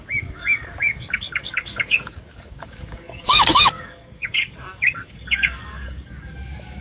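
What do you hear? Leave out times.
Small-animal chirping.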